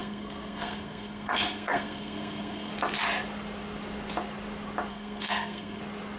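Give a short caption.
Light, scattered knocks of a kitchen knife on a cutting board, about fifteen at uneven spacing, with a faint steady hum underneath.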